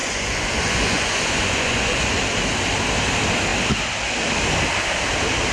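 Seljalandsfoss waterfall pouring into its plunge pool close by: a loud, steady rush of falling water, with a short knock about four seconds in.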